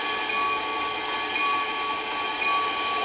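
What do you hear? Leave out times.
Steady mechanical whirring like a small electric motor running, with several fixed whining tones over a hiss.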